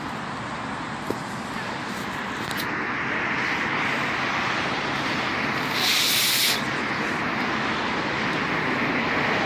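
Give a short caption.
Boeing 787-9 airliner on landing approach, a distant steady jet rumble that grows slowly louder as it nears.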